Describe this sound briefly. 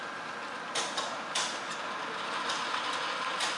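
Rebuilt 1981 Hardinge HLVH toolroom lathe running with a steady mechanical whir.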